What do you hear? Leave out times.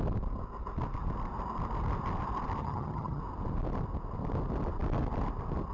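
Freight train of flatcars loaded with military vehicles rolling past: a steady rumble of wheels on rail with scattered clicks and a sustained high ringing tone, mixed with wind noise on the microphone.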